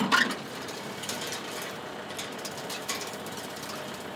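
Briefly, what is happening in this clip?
TYM tractor's diesel engine running with its PTO turning a WoodMaxx WM-8M 8-inch wood chipper, which is running empty.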